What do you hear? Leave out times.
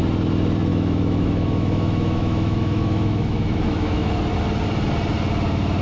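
Harley-Davidson Fat Boy Lo's V-twin engine running under way on the road.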